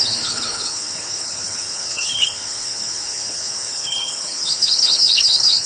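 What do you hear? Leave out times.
A steady high insect chorus like crickets.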